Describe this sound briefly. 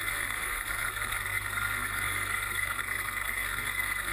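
A quarter midget race car's small single-cylinder engine running steadily at speed, heard from on board the car.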